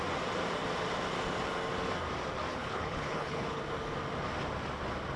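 Yamaha FZ-09's three-cylinder engine running steadily at cruising speed, mixed with wind and road noise.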